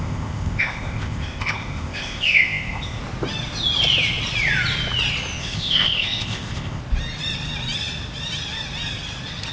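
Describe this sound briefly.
Birds calling.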